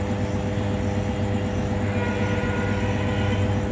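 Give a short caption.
Steady low electrical hum of high-voltage substation equipment, an unchanging drone with a stack of overtones.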